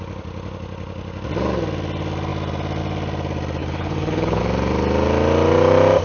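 2016 Yamaha R1's inline-four engine, fitted with a custom exhaust, idling, a quick blip about a second in, then pulling away with the engine pitch rising steadily as it accelerates.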